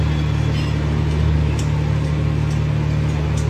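Steady low mechanical drone of running machinery, unchanging throughout, with a few faint clicks.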